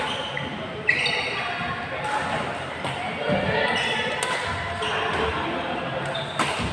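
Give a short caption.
Badminton rally in a large, echoing hall: sharp racket hits on the shuttlecock.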